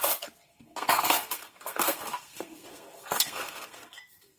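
Metal utensil clinking and scraping against a ceramic bowl in four or five short, irregular bursts, working a liquid cake mixture.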